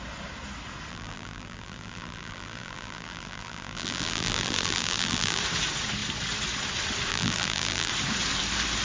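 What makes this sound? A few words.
fountain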